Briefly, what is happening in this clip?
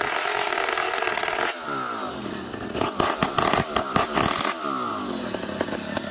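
Petrol engine of a homemade sawing machine running while cutting ulin (ironwood) into beams, its engine speed dropping and picking up again several times as the blade bites into the wood.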